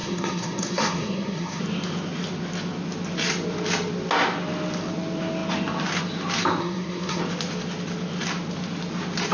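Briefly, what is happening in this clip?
A wooden spoon spreading tomato sauce over pizza dough in a baking tray.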